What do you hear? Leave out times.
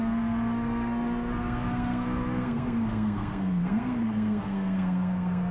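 Honda Integra Type R DC2's 1.9-litre TODA four-cylinder engine at high revs during a circuit lap, heard from inside the cabin. Its pitch climbs and falls with the throttle, with a few sudden sharp dips.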